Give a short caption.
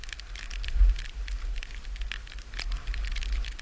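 Skis sliding and carving over snow, a steady crackling hiss from the edges, with low wind rumble buffeting the camera microphone.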